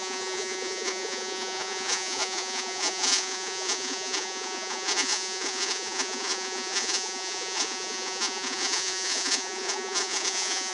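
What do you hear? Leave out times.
Volvo EC140 tracked excavator running under load, its engine and hydraulics making a steady whine as the grapple works in brush and drags a log.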